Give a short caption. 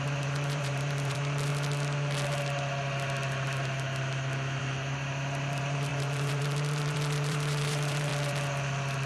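Motorcycle engine running steadily under way, with a strong low note that rises and falls slightly in pitch. Wind rush and road noise come through close to the bike's fairing.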